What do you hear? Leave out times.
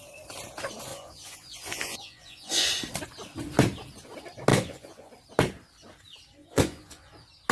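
A long-handled hoe striking and chopping into earth.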